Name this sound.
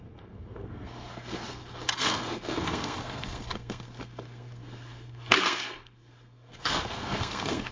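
feed bucket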